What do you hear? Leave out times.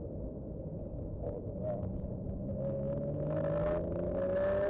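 Porsche 911's flat-six engine heard from inside the cabin, running hard.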